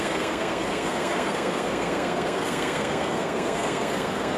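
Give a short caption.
Moscow Metro train pulling out of the station into the tunnel: a loud, steady rumble of wheels on rail filling the vaulted platform hall, with thin high squeals that come and go.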